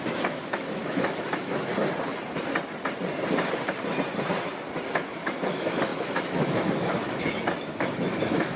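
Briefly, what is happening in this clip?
Container freight wagons rolling past on steel wheels, a steady rolling rumble with a rapid clickety-clack from the wheels over rail joints.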